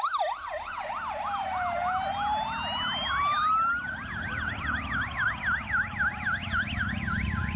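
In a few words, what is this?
siren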